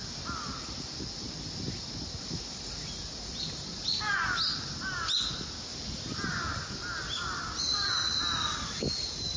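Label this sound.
crow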